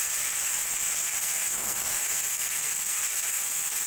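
Vegetables sizzling steadily as they fry in hot oil in a wok, with ginger-garlic paste just added and a metal spatula stirring them.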